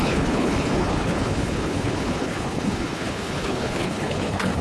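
Ocean surf washing in a steady rush that slowly fades away, with a faint click near the end.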